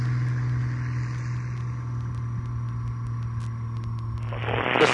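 Bearhawk light aircraft's piston engine and propeller at takeoff power: a steady low drone that slowly drops in level. Near the end a brief rush of noise cuts in and then stops suddenly.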